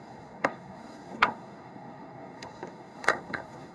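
A kitchen knife tapping and knocking on a plastic cutting board while bonito are filleted: about five short, sharp clicks at uneven intervals, the loudest about one and a half seconds in and two close together near the end.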